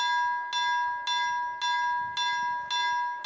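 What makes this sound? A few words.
crossing bell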